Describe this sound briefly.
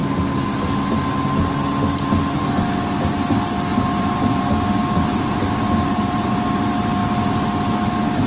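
Inverter-driven air compressor running steadily: a constant machine drone with a steady high whine.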